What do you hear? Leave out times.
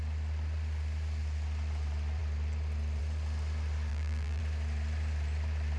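New Holland tractor's diesel engine working steadily under load while pulling a plough, getting gradually louder as it nears.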